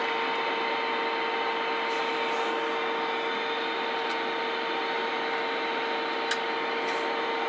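Steady static hiss from the receiver of a Galaxy 98VHP 10-meter radio just after power-up, with a steady hum-like tone under it and a couple of faint clicks.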